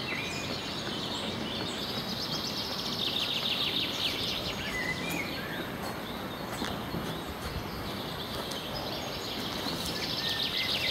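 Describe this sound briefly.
Songbirds singing over a faint steady outdoor background.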